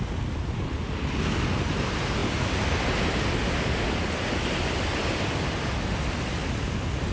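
Ocean surf: a wave breaks and washes up the shore about a second in, its hiss carrying on for several seconds before easing off near the end, over a steady low rumble of wind on the microphone.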